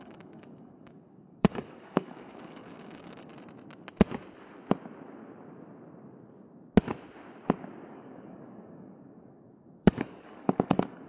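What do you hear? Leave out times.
A 36-shot, 2-inch fireworks cake firing shot after shot.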